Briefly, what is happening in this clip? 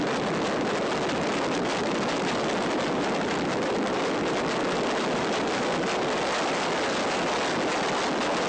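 Steady, loud wind noise blasting the microphone of a camera mounted on a road bike descending at speed.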